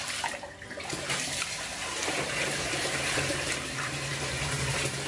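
Wet handling of fish in a plastic bowl, then a steady rush of running water from about a second in, with a low hum beneath it.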